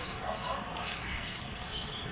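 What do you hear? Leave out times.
Outdoor ambience of a steady high insect trill, with short, faint bird chirps repeating over it.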